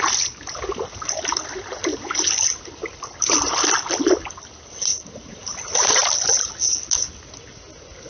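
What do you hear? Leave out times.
Creek water trickling and sloshing in uneven surges.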